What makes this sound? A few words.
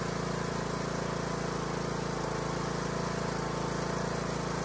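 lawn tractor engine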